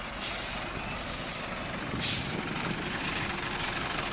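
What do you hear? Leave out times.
City buses pulling away and driving past one after another, their engines making a steady low rumble.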